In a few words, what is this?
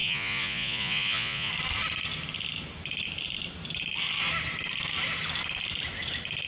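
frogs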